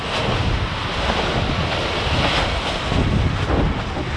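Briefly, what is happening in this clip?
Wind buffeting the microphone over the steady rush and splash of water along the hull of a JPK 1080 racing yacht sailing fast downwind under spinnaker.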